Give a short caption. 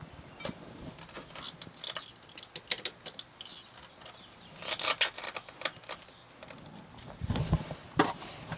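Handling noise while a battery switch is fitted into a boat's side panel: scattered clicks and taps with several short, louder scuffing bursts.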